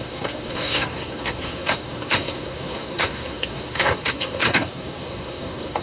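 A thin adhesive stencil transfer sheet being trimmed and peeled from its backing by hand: scattered faint sharp clicks and crackles, the loudest between about two and five seconds in.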